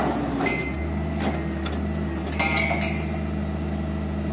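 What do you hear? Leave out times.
Borewell drilling rig's engine running steadily, with several sharp metallic clanks from the drill rod and tools being worked at the rotary head.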